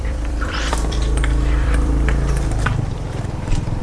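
A steady low motor hum that holds for about three seconds and then fades, with a few faint clicks and rustles of a nylon gill net being handled.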